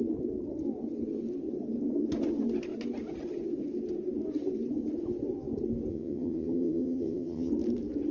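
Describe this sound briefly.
A flock of fancy domestic pigeons cooing, many coos overlapping into one steady chorus, with a few short clicks.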